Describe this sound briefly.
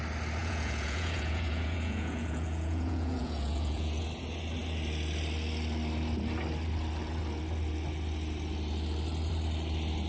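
Caterpillar 320D hydraulic excavator running steadily as it digs and swings, with a deep engine hum and a hydraulic whine that rises and falls as the arm works. Two sharp knocks cut through.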